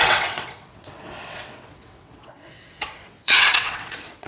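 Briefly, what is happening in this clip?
Spoon and chopsticks clinking and scraping against a bowl of clam kalguksu in scattered short knocks.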